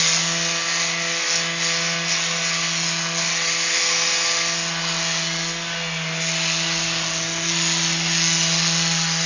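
Electric detail sander with a triangular pad running steadily, rasping as it grinds down dried mortar joints between concrete formwork blocks, over a motor hum of steady pitch. The rasp rises and falls as the pad is pressed to the wall, dipping briefly about five and a half seconds in.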